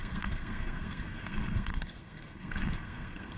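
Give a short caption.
Mountain bike running fast downhill on a dry dirt trail, heard close up from a rider-mounted camera: continuous tyre and wind noise with frequent sharp knocks and rattles as the bike hits bumps.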